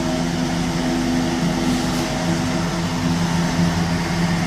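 Steady hum of a running fan: a few low, even tones over a constant rush.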